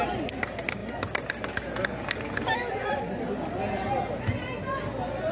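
Several spectators talking and calling out over one another, voices overlapping, with a quick run of sharp clicks in the first half.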